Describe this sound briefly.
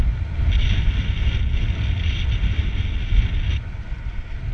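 Wind buffeting a GoPro action camera's microphone: a steady low rumble.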